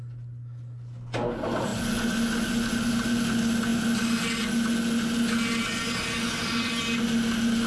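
Bandsaw running and cutting through a small block of wood fed by hand. A low steady hum gives way suddenly, about a second in, to the saw's loud, steady running noise.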